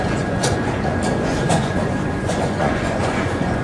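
Steady noise of a large playing hall with a faint steady high whine, broken by irregular sharp clicks about every half second, typical of chess pieces being set down and clock buttons being pressed in blitz games.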